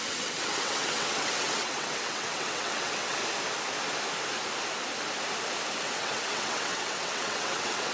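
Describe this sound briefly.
Spring water pouring from a rock escarpment and splashing down stepped ledges onto stones.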